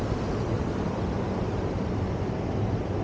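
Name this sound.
vehicle noise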